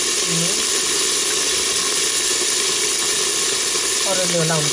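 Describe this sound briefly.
Whole mung beans, peas and other pulses sizzling steadily in hot oil in a pressure cooker pot.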